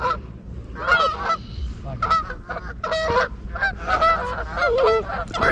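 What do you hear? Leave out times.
Canada geese honking.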